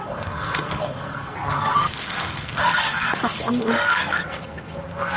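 Domestic fowl honking: a string of short nasal calls, busier and louder near the end.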